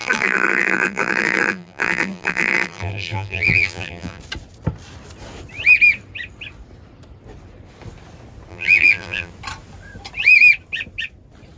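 Waterfowl calling: a loud run of rapid, harsh call notes for about three seconds, then falling whistled calls, each followed by two or three short notes, in four groups a couple of seconds apart.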